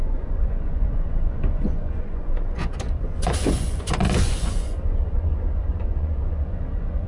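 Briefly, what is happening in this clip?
Volvo FH truck's diesel engine running steadily at low revs, heard from inside the cab. Brief knocks and rustles cut in over it.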